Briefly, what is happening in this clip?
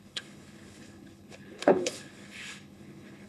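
Metal paint tins handled on a wooden workbench: light clinks, scrapes and rattles.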